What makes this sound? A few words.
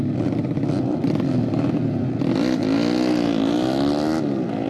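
motorcycle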